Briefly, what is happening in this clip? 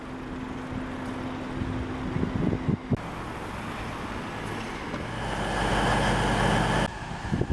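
A single-decker bus engine running as the bus drives along the street.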